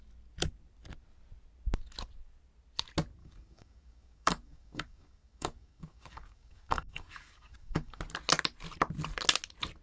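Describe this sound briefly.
Fluffy white slime being squeezed, poked and stretched by hand: a stream of sharp crackles, pops and squishy air-pocket clicks.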